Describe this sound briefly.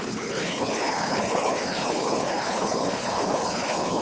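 Handheld gas torch on a yellow Bernzomatic cylinder burning with a steady rushing hiss of flame, its tone wavering slightly as the flame is kept moving over a plastic panel.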